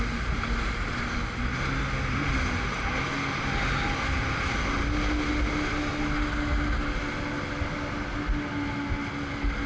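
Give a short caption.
2005 Yamaha FX Cruiser High Output jet ski's four-stroke engine running at speed, its note steady but easing and picking up again a few times as the throttle changes. Rushing water and wind on the microphone run underneath it, with a few sharp knocks as the hull hits chop and wake.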